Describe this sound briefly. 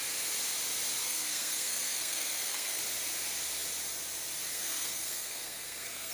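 Pressure washer jet hissing steadily as it sprays water onto paving.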